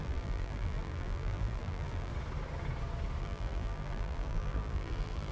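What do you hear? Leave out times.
Honey bees buzzing around an opened hive, over a steady low rumble.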